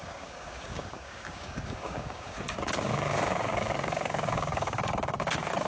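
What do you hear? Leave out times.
Skateboard wheels rolling on concrete, with sharp clacks from tail pops, board slaps and landings.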